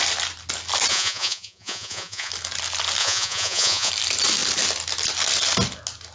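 Plastic packaging of a diamond painting kit crinkling and rustling in the hands as it is unpacked, in irregular bursts of crackle with a short pause, and a soft knock near the end.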